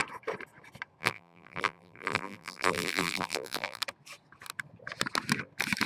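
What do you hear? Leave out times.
Handling noise.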